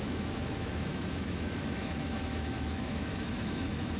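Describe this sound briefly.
Passenger ferry under way: a steady low drone of the engines and the rush of wind and water, with faint thin whining tones coming and going above it.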